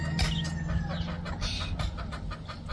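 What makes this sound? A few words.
rooster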